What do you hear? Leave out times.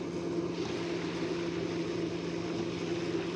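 Battered bread pakoras deep-frying in a large iron kadai of hot oil.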